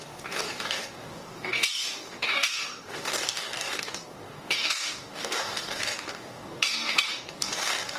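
Plastic packaging bag crinkling while small steel bender adapters and parts are unwrapped and handled, with a few sharp metal clinks and knocks as they are set down.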